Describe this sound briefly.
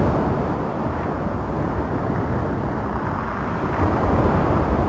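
Small waves breaking and washing up a stony beach.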